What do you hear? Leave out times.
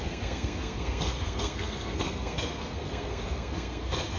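Indian Railways passenger train coaches rolling past on a far track: a steady rumble with wheel clatter over the rail joints.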